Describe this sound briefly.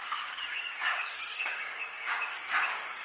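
Morning chorus of birds and frogs calling together: dense chirping and trilling.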